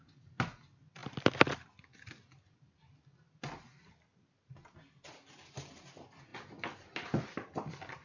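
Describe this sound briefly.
K-pop album packaging handled by hand: a stiff paper sleeve and CD case rustling, sliding and tapping in irregular bursts.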